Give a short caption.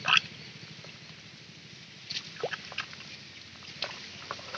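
Hands digging and groping in wet mud and shallow muddy water, making short, scattered squelches and splashes.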